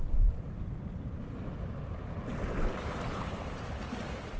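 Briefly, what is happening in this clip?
Wind and water noise.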